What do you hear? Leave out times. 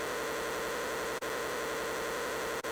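Huge numbers of overlapping copies of the 'I'm Peppa Pig' voice clip blended into a steady, noisy drone with no words left to make out.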